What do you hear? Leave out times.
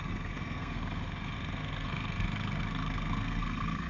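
ATV engine running as the quad rides a rough dirt trail, its pitch rising and falling with the throttle.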